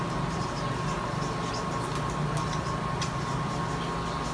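Marker pen writing on a large paper wall chart: faint scratches and small taps, over a steady low hum with a thin steady tone.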